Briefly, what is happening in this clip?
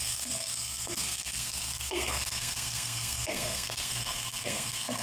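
Ginger strips sizzling in hot oil in a nonstick wok, being toasted so they give up more flavour.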